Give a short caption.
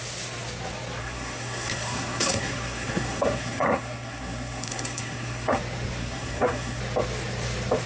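Knife work on a cutting board while fish is sliced for sashimi.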